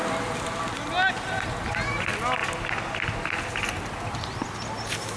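Cricket players calling out across an open ground, with a quick run of about six short, sharp claps in the middle.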